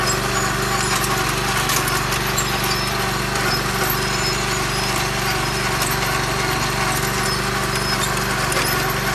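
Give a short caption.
Tractor engine running steadily at a constant pitch while pulling a bed-forming, plastic-mulch-laying planter across the field, with a steady rhythmic clatter from the implement.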